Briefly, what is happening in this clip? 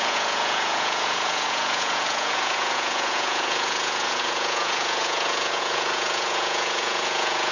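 Vibrating truss screed running on fresh concrete.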